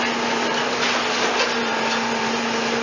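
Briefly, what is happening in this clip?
Heavy demolition excavators' diesel engines and hydraulics running in a steady drone, with a held whining tone that steps in pitch a few times as the load changes, and a few faint knocks.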